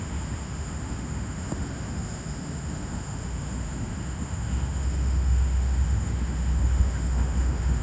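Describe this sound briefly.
Crickets chirring steadily in a high, even trill.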